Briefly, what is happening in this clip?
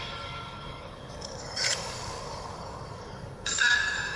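Necrophonic spirit-box app output.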